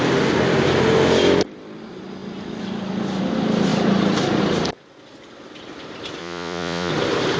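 Gas wok burner running with a steady rush while fried rice is stir-fried in the wok. The sound cuts off abruptly about one and a half seconds in and again about four and a half seconds in, each time swelling back up gradually, with a few faint ticks in between.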